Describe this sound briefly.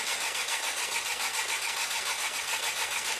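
Freshly rebuilt Volkswagen 1.9 TDI PD eight-valve four-cylinder turbodiesel starting.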